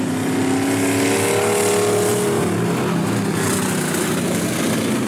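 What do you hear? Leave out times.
Super Street dirt-track race car engines running around the oval, their pitch rising and falling as the cars accelerate and pass.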